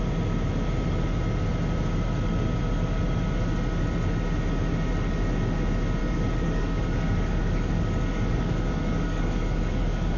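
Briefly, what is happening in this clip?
Helicopter cabin noise in flight.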